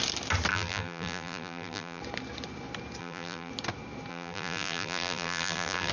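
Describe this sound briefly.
A small plastic packet crinkling and rustling as it is handled and snipped open with scissors, with small clicks.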